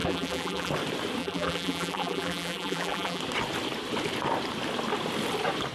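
A ladle stirring wet cooked rice in a plastic basin: irregular scrapes and soft clacks against the basin, over a steady background hiss.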